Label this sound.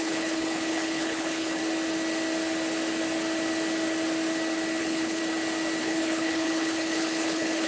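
vacuum cleaner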